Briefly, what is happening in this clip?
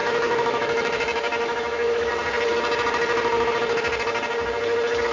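Motorcycle engine held at steady high revs while the rider spins the bike around himself on wet asphalt in a stand-up circle stunt.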